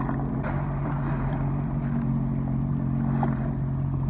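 Sea-Doo Fish Pro jet ski engine idling with a steady low hum that holds an even pitch.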